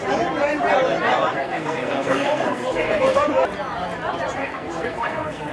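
Overlapping chatter of many voices talking at once, with no single voice standing out.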